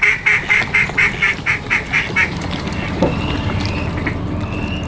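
Hunter's duck call blown in a fast run of about eleven quacks that grow quieter and trail off over two and a half seconds. A single thump follows about three seconds in.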